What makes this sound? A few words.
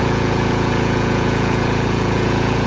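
lawn mower engine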